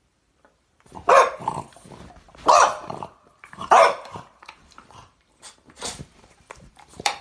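A dog barking indoors at another dog: three loud barks about a second and a half apart, beginning a second in, then a few shorter, softer barks.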